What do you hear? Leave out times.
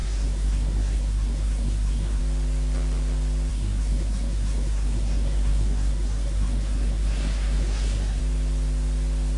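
Steady electrical mains hum, with a few faint soft swishes of a make-up brush sweeping powder across the skin.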